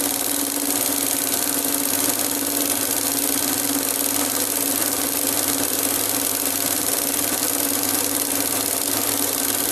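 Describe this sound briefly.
Industrial embroidery sewing machine stitching cord onto fabric.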